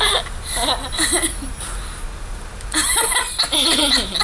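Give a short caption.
Girls laughing and giggling in short bursts.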